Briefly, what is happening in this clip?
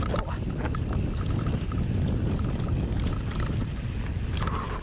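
Mountain bike rolling over rough trail: wind noise on the microphone with scattered clicks and knocks from the bike rattling.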